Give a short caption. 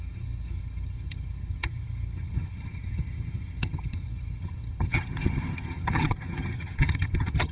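Mitsubishi Lancer Evo Tommi Mäkinen's turbocharged four-cylinder engine idling steadily, with a few sharp clicks and knocks.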